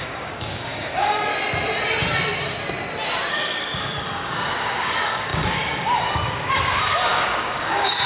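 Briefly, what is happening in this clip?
Volleyball rally in a large, echoing gym.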